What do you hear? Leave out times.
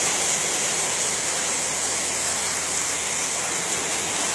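Steady rushing of wind and sea water, with a low steady hum underneath.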